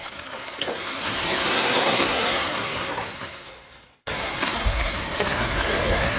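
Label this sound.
diesel engine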